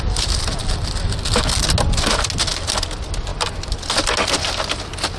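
A freshly caught sheepshead thrashing head-down in a plastic bag inside a bucket: a rapid, irregular patter of crackles and slaps as it is pushed in.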